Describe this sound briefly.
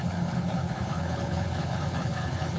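Rice combine harvester's diesel engine running steadily while the machine works through deep, waterlogged mud.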